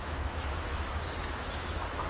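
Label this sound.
dog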